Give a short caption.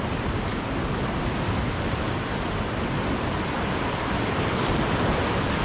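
Ocean surf breaking and washing over shoreline rocks, a steady rush of water.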